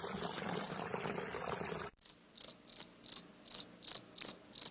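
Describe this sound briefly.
Water from a small pump's hose pouring and splashing into a shallow pool.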